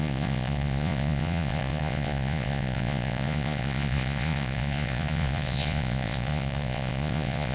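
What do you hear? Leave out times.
A steady low hum, with a few sharp clinks of a utensil against a steel mixing bowl and a metal baking pan while cookie dough is scooped and shaped.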